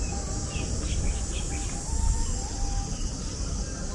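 Outdoor insects making a steady, high-pitched drone, with a few short bird chirps in the first two seconds.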